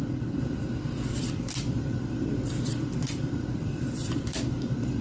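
Pokémon trading cards being flipped through by hand, each card slid off the stack with a short sharp snap, about five times, every second and a half or so, over a steady low hum.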